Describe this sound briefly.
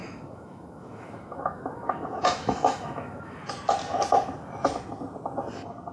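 Irregular small clicks and knocks of a violin being strung by hand, as the tailpiece and its strings are handled and fitted against the instrument.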